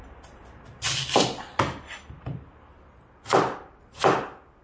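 Kitchen knife slicing through a Korean radish (mu) and knocking down onto the cutting board, about six crisp cuts at uneven intervals, the last two the loudest.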